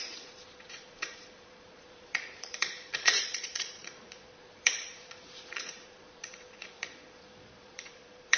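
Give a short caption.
Sporadic light clicks, taps and short scrapes of small metal parts being handled by gloved hands at a motorcycle exhaust outlet: an M4 bolt and nut being worked to crimp a rivet nut.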